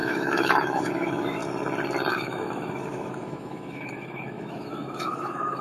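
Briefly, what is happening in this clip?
A small boat's engine running steadily.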